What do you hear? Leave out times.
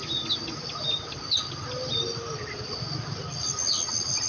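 Steady high-pitched insect chorus with scattered short bird chirps throughout.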